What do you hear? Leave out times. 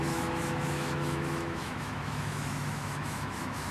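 A wipe rubbing and scrubbing along a car's plastic window visor and door trim, a steady hiss with short breaks between strokes. Steady traffic noise underneath.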